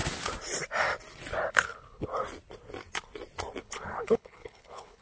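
A man chewing fruit close to the microphone, with short, irregular mouth sounds that fade out about four and a half seconds in.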